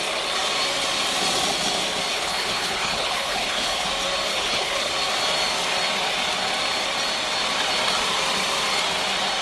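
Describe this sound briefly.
Hosome 22.2 V cordless stick vacuum running.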